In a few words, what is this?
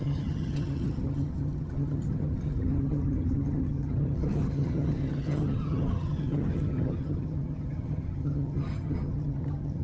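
train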